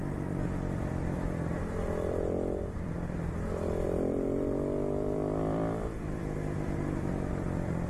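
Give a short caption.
Motorcycle engine under way, accelerating in repeated surges.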